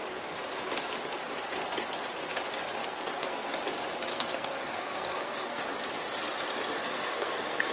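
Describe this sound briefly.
00 gauge model trains running on the layout's track: a steady rolling hiss of small metal wheels on rail, with faint scattered clicks.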